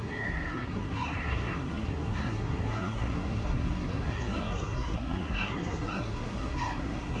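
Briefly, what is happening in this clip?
Colony of herring and great black-backed gulls calling, with many short overlapping yelps and a few longer held calls, over a steady rush of surf.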